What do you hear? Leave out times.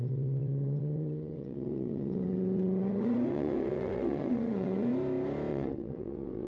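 Dodge Charger SRT Hellcat's supercharged 6.2-litre HEMI V8, heard from inside the cabin under hard acceleration.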